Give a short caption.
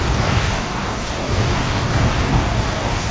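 Castle Geyser erupting: a steady rushing noise of water and steam jetting from its cone, with a strong low rumble under it.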